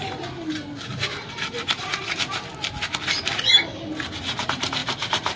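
Plastic scrub brush scrubbing small plastic bird feeding and water cups with detergent: quick repeated strokes of bristles rasping on plastic.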